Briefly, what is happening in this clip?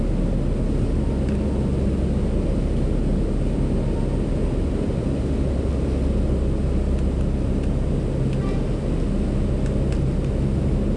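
Wind buffeting an outdoor microphone: a steady, uneven low rumble with no distinct events.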